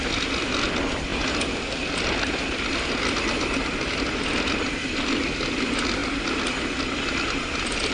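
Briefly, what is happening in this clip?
Mountain bike rolling down a dirt singletrack, heard from the bike: a steady rush of tyre and wind noise with a few clattering knocks over bumps.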